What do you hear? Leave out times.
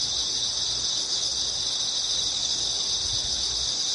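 Crickets chirring in a dense, unbroken chorus, a steady high shimmer with a faint even pulse. A few faint low thumps come and go underneath.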